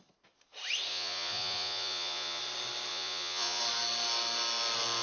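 Cordless Makita angle grinder with a homemade pressed toilet-paper disc spinning up with a rising whine about a second in, then running steadily. From about three and a half seconds in, the disc grinds into a styrofoam block and adds a harsher, scratchier noise over the motor's whine.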